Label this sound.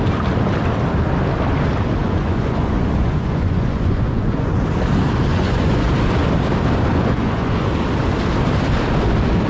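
ocean surf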